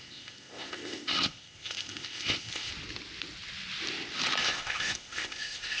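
Dry pine needles and twigs crackling and rustling on a forest floor as a rusted iron plate is handled and set down against a tree stump, with one sharp knock about one and a half seconds in.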